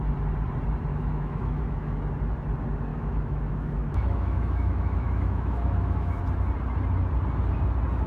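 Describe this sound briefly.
Road and engine noise inside a moving Toyota's cabin.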